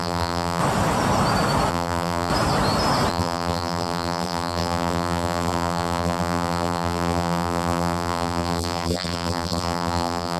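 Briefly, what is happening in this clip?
Steady rushing of a fast, swollen river.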